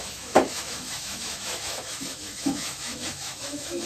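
A handheld whiteboard eraser wiping marker writing off a whiteboard in quick back-and-forth strokes, with one sharp knock about half a second in.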